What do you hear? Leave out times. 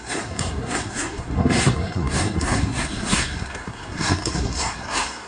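Nitro engine of a Kyosho Inferno NEO ST 3.0 RC car running as it is driven.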